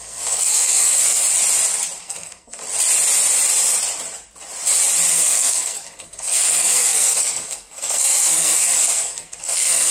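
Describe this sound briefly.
Brother KH930 lace carriage pushed back and forth across the metal needle bed, a clattering slide on each pass with a short pause at each end.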